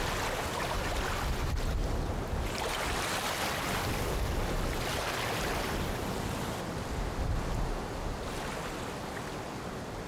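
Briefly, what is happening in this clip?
Gentle surf on a sandy beach: small waves breaking and washing up.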